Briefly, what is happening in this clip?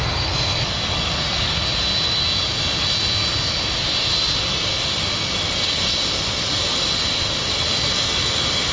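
Jet airliner's engines at takeoff thrust.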